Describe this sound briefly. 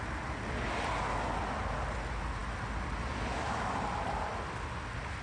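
Outdoor background noise.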